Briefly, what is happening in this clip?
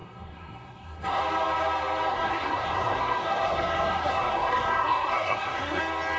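Diesel freight locomotive's horn sounding several notes at once, in repeated blasts for a grade crossing: a short blast.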